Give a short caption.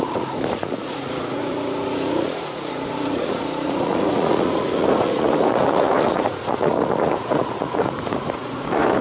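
Motorcycle engine running on the move.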